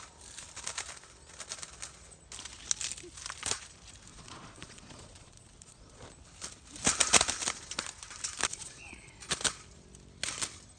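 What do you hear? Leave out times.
Irregular rustles and sharp clatters from someone walking over rocky ground through brush and handling a wire-mesh cage trap.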